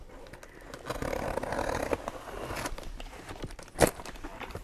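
A cardboard box being opened by hand: scraping and rustling of the packaging, with a few sharp clicks, the loudest about four seconds in.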